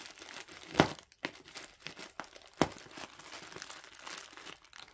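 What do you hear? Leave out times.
Plastic mailing bag being slit with a craft knife and torn open by hand, its film crinkling and crackling irregularly.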